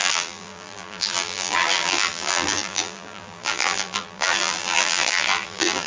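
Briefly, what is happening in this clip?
Plastic bacon packaging crinkling and crackling in a run of irregular clicks as the pack is handled and its film is slit open with a kitchen knife.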